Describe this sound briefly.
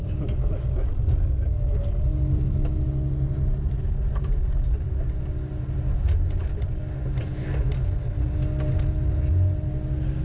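Diesel engine of heavy logging equipment running steadily with a low rumble.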